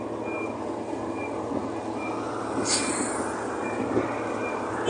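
Steady road traffic noise, with a short hiss about three seconds in.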